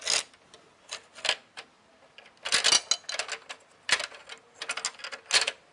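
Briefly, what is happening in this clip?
Irregular clinking and clattering of small hard objects, many quick sharp strikes in clusters, some with a brief ring.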